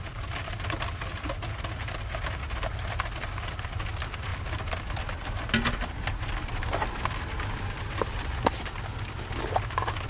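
Rain tapping on a camper van's metal roof, over a steady low hum. From about five seconds in come a few light clicks and knocks as a metal kettle is set down on the stove and a jar is handled.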